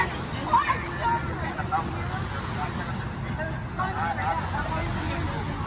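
Several people talking over one another, indistinct, over a steady low rumble.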